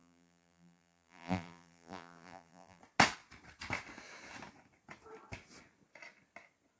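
Plastic DVD case being handled and opened: a string of clicks and knocks, the loudest a sharp snap a little over two and a half seconds in as the case comes open, followed by a short stretch of rustling as it is moved about.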